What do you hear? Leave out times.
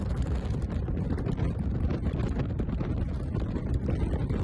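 Loud, steady rush of wind and vehicle noise from a car driving fast across rough ground with its window open.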